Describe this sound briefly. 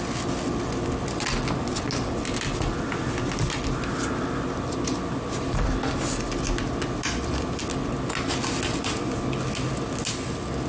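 Irregular small clicks and ticks of a pry tool and plastic opening picks working around the edge of a cracked iPad 6 digitizer glass, separating it from the frame, over a faint steady hum.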